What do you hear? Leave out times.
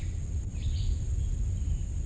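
Steady high-pitched insect drone.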